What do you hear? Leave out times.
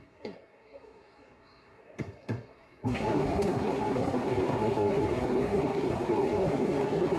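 Front-loading washing machine taking in water.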